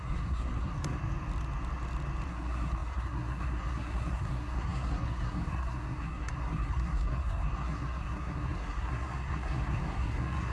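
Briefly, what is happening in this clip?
Steady rushing wind and road rumble on the microphone of a camera travelling fast down an asphalt road, heaviest in the low end, with a few faint clicks.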